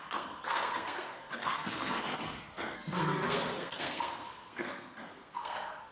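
Table tennis ball knocking back and forth off bats and the tabletop in a rally, a few sharp clicks a second, with one brighter ringing ping about one and a half seconds in.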